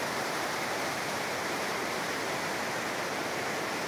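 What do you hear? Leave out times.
Whitewater rapids of a mountain river rushing through rocks: a loud, steady rush of fast-flowing water.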